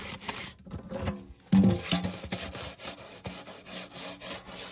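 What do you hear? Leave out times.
A soot-blackened metal kettle being scrubbed by hand with sand.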